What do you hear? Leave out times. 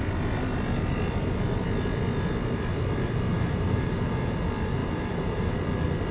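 Machinery running steadily: a constant drone with several unchanging high-pitched whines over it.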